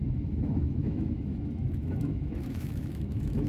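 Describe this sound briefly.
Steady low rumble of a passenger train running, heard from inside the coach, with occasional faint clicks and rattles.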